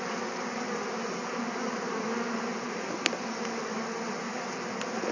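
A dense mass of honey bees buzzing at a hive entrance in a steady hum: a swarm freshly returned to its Warre hive and settling in. Two brief sharp clicks cut through, about three seconds in and near the end.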